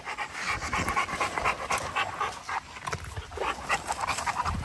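A dog panting in quick, even breaths.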